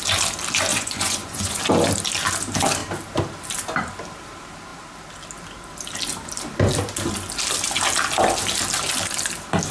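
Wooden spoon stirring and pressing a thick, wet paste of shredded chicken, bread and ground walnuts in a glass bowl: wet squelching with scrapes and knocks against the glass. The stirring stops for a couple of seconds about halfway through, then starts again.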